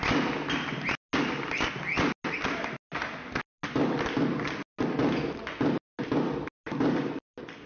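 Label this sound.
crowd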